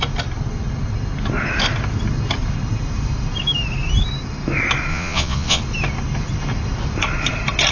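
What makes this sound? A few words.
wrench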